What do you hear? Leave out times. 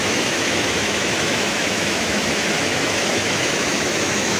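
Mountain stream pouring over a small waterfall into a rock pool.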